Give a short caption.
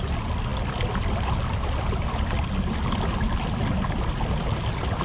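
Shallow rocky creek running over stones in a riffle: a steady rush of water with a deep low rumble.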